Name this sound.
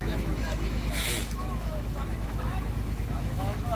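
boat engine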